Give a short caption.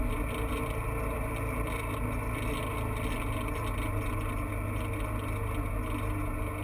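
Off-road vehicle's engine running at a steady speed while driving, with a steady low rumble underneath.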